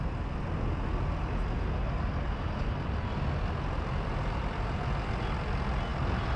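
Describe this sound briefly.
Tractor engine running steadily under load, a heavy low rumble. Over it come several runs of short, quick horn toots.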